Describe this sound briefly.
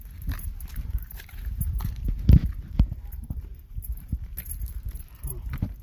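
Footsteps on pavement and the knocks of a handheld phone being carried while walking, irregular.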